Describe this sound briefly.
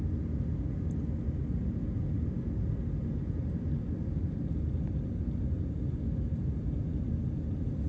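Steady low rumble of airliner cabin noise from engines and rushing air, heard from a window seat over the wing in flight.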